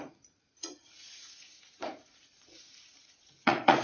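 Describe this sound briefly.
A metal spatula and tongs knocking and scraping on a tawa griddle as bread is turned and toasted, in a string of short sharp clinks with a faint sizzle between them.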